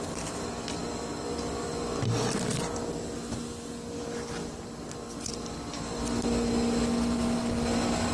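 A steady buzzing hum runs throughout and grows louder from about two thirds of the way in. Over it come knocks and bumps from a hand-held camera being handled: a loud cluster about two to two and a half seconds in, and one sharp click near the middle.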